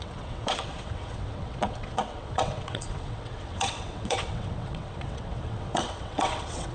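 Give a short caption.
Hatchet chopping into a standing wooden post.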